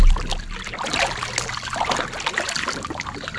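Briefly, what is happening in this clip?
Double-bladed kayak paddle dipping and pulling through lake water stroke after stroke, with rough splashing and drips. Two dull thumps break through.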